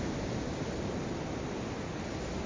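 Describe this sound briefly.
Rough surf breaking and washing up a sandy beach: a steady, continuous noise of waves.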